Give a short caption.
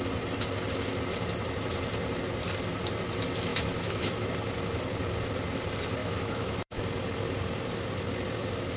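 A steady mechanical hum, like a running motor, with three brief dropouts.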